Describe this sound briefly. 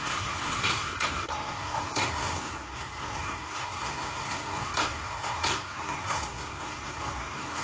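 Glass marbles rolling along the steel-wire rails of a rolling ball sculpture: a steady rolling hum broken by sharp clinks at irregular intervals, some in quick pairs, as marbles strike the wire track.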